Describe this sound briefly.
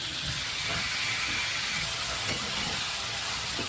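Thin-sliced beef brisket (usamgyeop) and mushrooms sizzling steadily on a round grill pan over a portable gas stove, with a few light clicks of metal tongs turning the meat.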